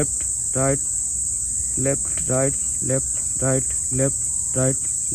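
Insects in the surrounding field making a steady, high-pitched drone throughout. Over it, a man's voice repeats short syllables about twice a second.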